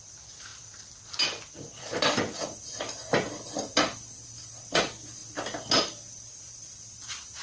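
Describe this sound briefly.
Irregular metal clinks and knocks as a steel mulching blade is handled and fitted by hand back onto the blade mount under a walk-behind lawn mower's deck.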